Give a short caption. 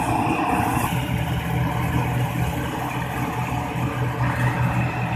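Ford 5880 tractor's diesel engine running steadily under load as it pulls and powers a straw chopper through cut wheat straw, with the chopper working alongside. A steady low engine drone.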